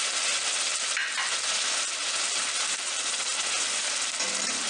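Onions frying in hot oil in a steel pot, sizzling steadily as freshly added ginger-garlic paste and ground spices start to cook, with one sharp click about a second in.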